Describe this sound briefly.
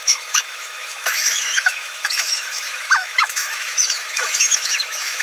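Fast-forwarded room sound: a string of short, high-pitched chirps and squeaks gliding up and down, with a few sharp clicks.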